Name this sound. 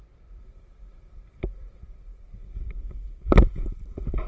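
microphone rumble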